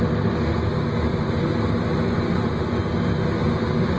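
Passenger elevator car riding upward: a steady low rumble heard inside the closed cab.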